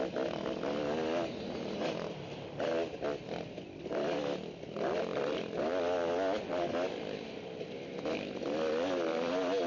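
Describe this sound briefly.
Dirt bike engine revving up and down over and over as the rider accelerates, shifts and rolls off the throttle for corners on a motocross track, heard close up from the rider's helmet.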